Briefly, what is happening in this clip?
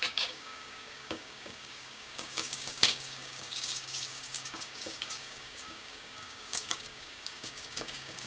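Small kitchen knife cutting garlic cloves on a plastic cutting board: irregular taps, clicks and knocks.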